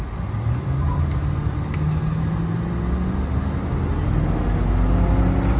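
1993 Ford Thunderbird's 5.0-litre HO 302 V8 at wide-open throttle, the engine note climbing steadily in pitch and growing louder as the car accelerates, heard from inside the cabin.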